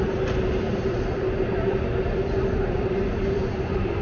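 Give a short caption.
Steady ambience of a large stone church interior: a low rumble with a held hum, unchanging throughout.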